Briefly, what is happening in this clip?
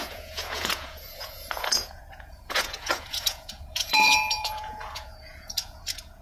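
Metal engine rebuild parts and a steel caliper clinking and tapping as they are handled on a tabletop.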